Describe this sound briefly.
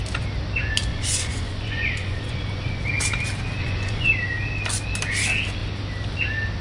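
Birds chirping with short, repeated sweeping calls, over a low steady hum. A few sharp knife taps on a plastic cutting board are heard as onion and garlic are sliced.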